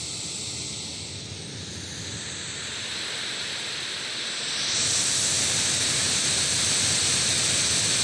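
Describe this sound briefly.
Steady hiss of test noise played from a small handheld speaker and picked up by a shotgun microphone as the speaker is moved around it to show off-axis rejection.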